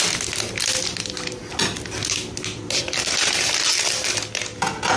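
Plastic packaging crinkling and crackling as it is torn open and handled.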